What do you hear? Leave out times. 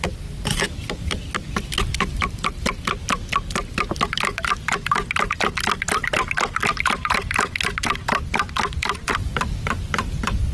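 Spoon beating eggs in a ceramic bowl.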